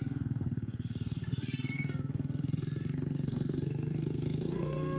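A small engine running steadily with a fast, even pulse, with kittens meowing over it: a quick run of cries about two seconds in and a longer meow near the end.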